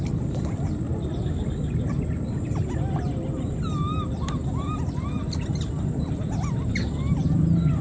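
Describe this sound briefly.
Baby macaques giving short arched coo calls in runs of several at a time, over steady low background noise.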